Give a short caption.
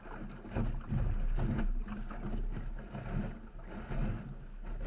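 Small sailboat's hull moving through choppy water: a steady rush of water with frequent irregular slaps and thumps of waves against the hull, and wind rumbling on the microphone.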